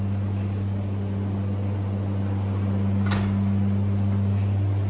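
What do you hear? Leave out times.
Gondola terminal machinery running with a steady low hum, with a few sharp clicks along the way.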